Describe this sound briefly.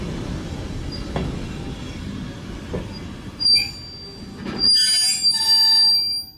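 Passenger coach of a slow-moving excursion train rolling past.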